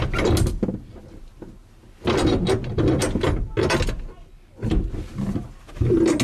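Rear seat frame and latch of a Chevrolet Silverado 2500HD crew cab clunking and rattling as it is yanked and shoved by hand, in three bouts of knocks. The seat is wedged and will not fold up freely.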